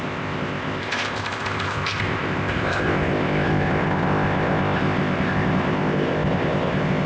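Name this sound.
jet engine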